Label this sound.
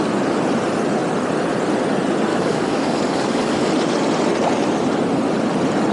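waves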